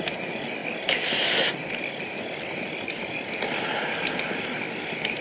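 Crickets chirping steadily at night, with scattered small crackles of a campfire. About a second in comes a short breathy hiss of a drag on a joint.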